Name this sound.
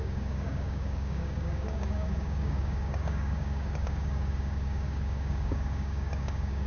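computer mouse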